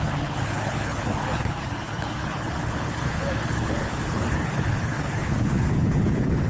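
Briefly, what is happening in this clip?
Outdoor playing-field ambience: a steady low rumble of road traffic with indistinct voices, broken by a few sharp clicks.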